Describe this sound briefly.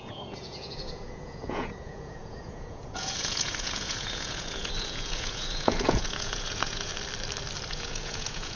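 Birds chirping for the first part.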